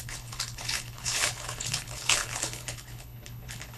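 Gold foil trading-card pack crinkling and tearing as it is peeled open by hand, in faint, irregular crackles.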